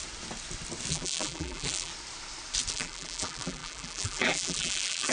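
A kitchen knife cutting a lump of beeswax on a plastic sheet: scattered light taps and rustling of the plastic, with one sharp click about four seconds in.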